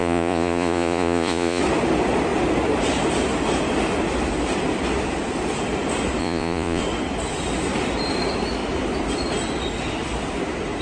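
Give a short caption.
Kawasaki R68A subway train pulling into an underground station.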